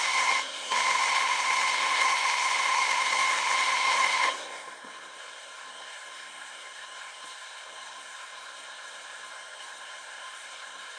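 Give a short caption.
Handheld gas torch burning with a steady hissing roar and a high whistle, heating brass ramrod pipes for soldering.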